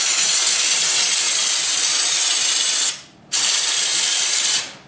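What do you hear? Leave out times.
Compressed-air Raptor Liner schutz gun spraying textured bed liner, a loud hiss in long bursts with short pauses as the trigger is released.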